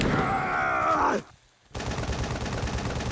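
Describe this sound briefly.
A single shot with a man's drawn-out yell.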